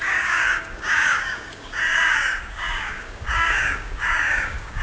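Crows cawing, a run of about seven harsh caws spaced a little under a second apart.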